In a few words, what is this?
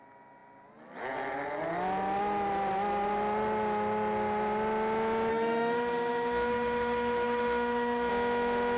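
drone motors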